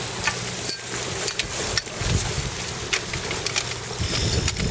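Wind buffeting the microphone and water rushing past a sailing yacht under way, with a low steady hum underneath and several sharp clicks and knocks of metal fittings as the aluminium spinnaker pole is handled at the mast.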